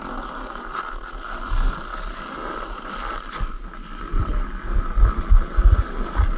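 Steady hiss of sliding over packed snow, with wind buffeting the microphone in low thumps from about four seconds in.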